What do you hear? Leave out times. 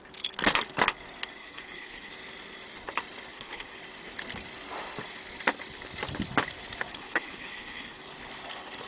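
Old brass clock movements and loose clock parts clinking and knocking against each other and the table as they are handled, in scattered single hits.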